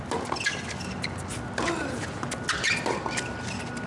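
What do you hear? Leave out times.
Tennis rallies on a hard court: sharp racket-on-ball strikes going back and forth, with shoe squeaks.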